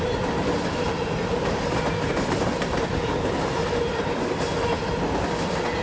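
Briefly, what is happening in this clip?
Empty covered hopper cars of a CSX unit grain train rolling past, a steady rumble and clatter of steel wheels on rail with a thin steady whine running under it.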